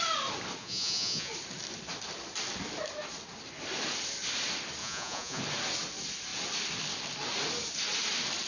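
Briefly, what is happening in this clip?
Loose dried corn kernels shifting and rustling in a rough, uneven hiss as people wade and scramble through a bin full of corn.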